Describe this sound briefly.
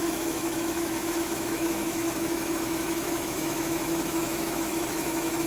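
KP Forsttechnik PT-130 band sawmill cutting through a log: a loud, steady whine over a dense hiss of blade and sawdust.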